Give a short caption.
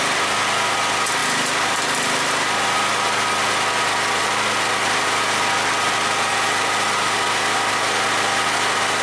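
An electric power tool's motor running continuously at a steady speed, a constant whine over a wide rushing noise.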